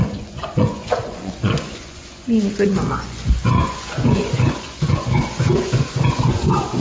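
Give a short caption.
A sow and her newborn piglets grunting and squealing in short, irregular bursts, with a voice mixed in.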